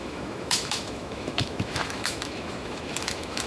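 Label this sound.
wood splitting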